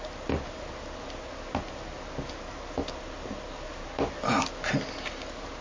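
Hands handling an LCD panel while peeling tape off its edge: a handful of sharp separate clicks and taps, the loudest a little over three and a half seconds in, followed by a short rustle.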